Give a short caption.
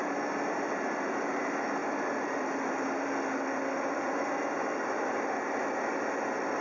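Loud, steady din of large marine diesel engines running in a ship's engine room.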